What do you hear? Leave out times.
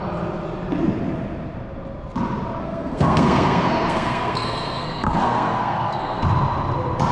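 Racquetball ball struck by racquets and bouncing off the walls and hardwood floor of an enclosed court: a string of sharp, echoing hits.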